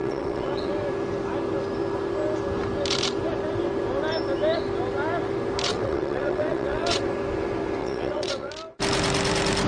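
Camera shutter firing in short bursts, four or five times, over a steady hum. Just before the end the sound cuts out and gives way to a louder steady rush.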